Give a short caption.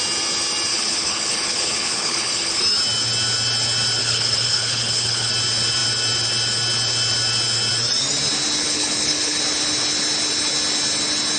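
Spindle of a DMG DMU 100 monoBLOCK five-axis machining center free-running with no workpiece.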